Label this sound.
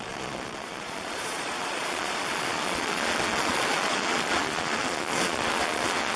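weir water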